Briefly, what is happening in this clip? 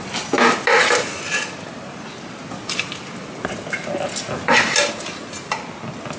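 Wooden spoon scraping and knocking against a frying pan as hot sautéed onion, carrot and sweet pepper are spooned out, in four short bursts of clatter.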